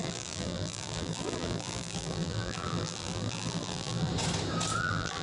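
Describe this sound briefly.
Kitchen knife scraping and shaving the skin off a ridge gourd by hand: a run of short, uneven scraping strokes.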